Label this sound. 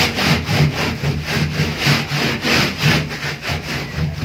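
cloth scrubbing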